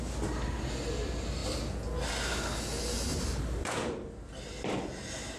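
Two sharp bangs about a second apart, a metal restroom stall door or partition being knocked or slammed, each with a short ringing tail in the tiled room. A steady hiss runs underneath, with a low hum that cuts off at the first bang.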